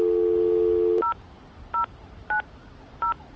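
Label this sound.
telephone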